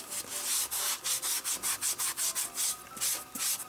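Fingers rubbing oil into the leather pocket of an old catcher's mitt: a rhythmic back-and-forth rubbing, about three strokes a second. The oil goes into dry, neglected leather to keep it from cracking.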